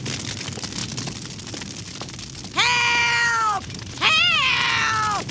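An elderly woman's voice crying out twice, two long, drawn-out, high-pitched calls for help from inside a house that is on fire.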